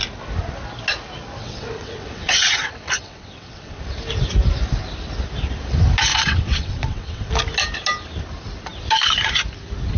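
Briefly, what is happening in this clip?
Metal spoon clinking and scraping against a pan and plate while seafood risotto is dished up, with scattered sharp clinks and a few duller knocks.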